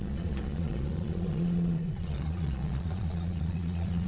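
Willys truck engine running while the truck drives, heard from inside the cab. The steady note drops out briefly about two seconds in.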